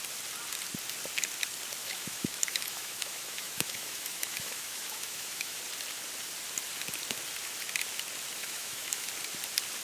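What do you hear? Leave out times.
Snow falling on dry reeds and bare branches, a steady fine pattering hiss made of countless tiny ticks. A few louder taps stand out.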